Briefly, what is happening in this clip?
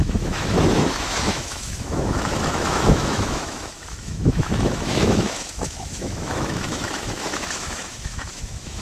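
Wind noise on the microphone while skiing down a groomed run, mixed with skis scraping over packed snow.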